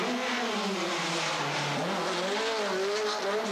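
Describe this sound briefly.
Rally car engines at full throttle on a tarmac stage, revving hard up through the gears and backing off for corners as the cars pass one after another.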